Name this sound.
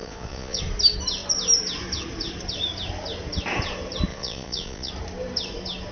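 parakeet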